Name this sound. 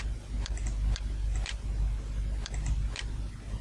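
computer mouse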